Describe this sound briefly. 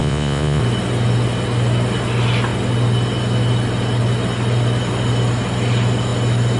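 Steady low hum of the rolled-ice-cream cold plate's refrigeration unit running.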